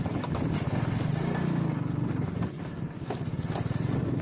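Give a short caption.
70cc motorcycle engine running as the bike rides along, its level rising and falling with the throttle.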